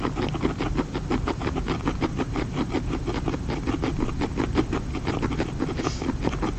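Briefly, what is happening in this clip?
Guinea pigs chewing: a faint, fast, steady clicking crunch of small teeth that keeps going without a break.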